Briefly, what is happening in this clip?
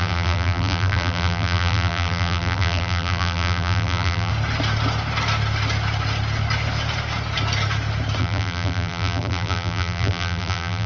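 Ford 8N tractor's four-cylinder engine running steadily as it pulls a cultivator down the rows, fading slightly as it moves away.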